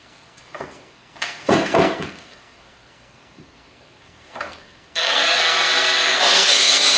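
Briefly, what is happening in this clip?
Cordless drill boring pilot holes into epoxy-and-fiberglass-filled particle board.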